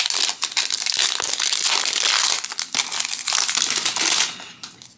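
Plastic-foil wrapper of a Magic: The Gathering booster pack crinkling as it is worked open and the cards are pulled out. The crinkling dies away about a second before the end.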